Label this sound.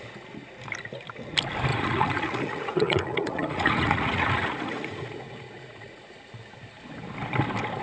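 scuba bubbles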